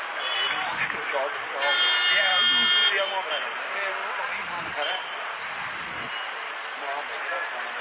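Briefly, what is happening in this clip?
Road traffic beside an open ground.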